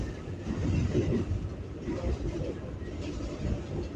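R142A New York City subway car running between stations, heard from inside the car: a steady low rumble that swells and eases a little.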